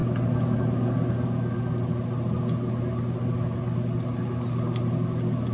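A steady low hum from a small motor or fan, running evenly without change.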